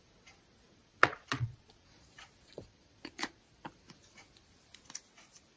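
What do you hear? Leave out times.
Plastic parts of a cake-decorating syringe clicking and tapping as it is handled and its nozzle cap is screwed on.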